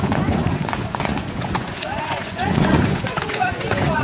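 A pony's hoofbeats as it canters on a wet sand arena, a series of soft irregular thuds, with a person's voice faintly in the background.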